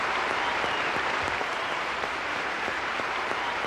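Large audience applauding steadily, the sound of many hands clapping at once.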